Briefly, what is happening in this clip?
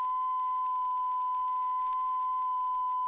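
Steady 1 kHz reference-level test tone played from a vinyl stereo test record, with faint overtones.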